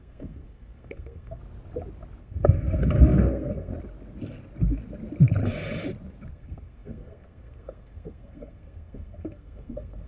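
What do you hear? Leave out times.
Scuba diver breathing through a regulator, heard underwater: each inhale is a short, sharp hiss and each exhale a longer, louder rumble of bubbles, about four breaths in all. Faint scattered ticks in between.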